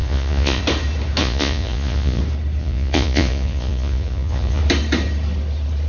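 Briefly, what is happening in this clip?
Freight train's wagon wheels clacking over rail joints as the wagons roll past, sharp knocks in irregular groups over a steady low rumble.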